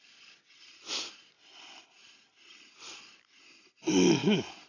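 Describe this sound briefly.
Bow drill at work.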